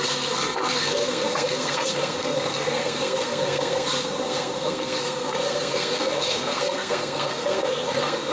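Three-bladed cartridge razor scraping in short strokes through shaving gel on the scalp, over a steady hum, with one sharp tap about half a second in.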